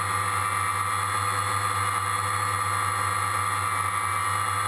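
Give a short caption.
Steady engine drone of the aircraft carrying the camera, heard from on board: a low hum with a high whine over it, unchanging in level.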